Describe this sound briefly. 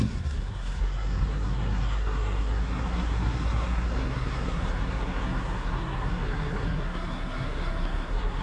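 JLG G10-55A telehandler's diesel engine running, its pitch stepping up and down several times as the boom and forks are worked.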